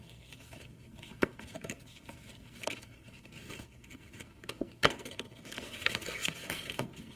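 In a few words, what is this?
paper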